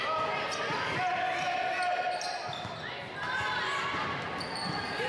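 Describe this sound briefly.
Indoor volleyball match in an echoing gymnasium: players calling and shouting to each other, with the sharp smacks of the ball being struck and hitting the floor.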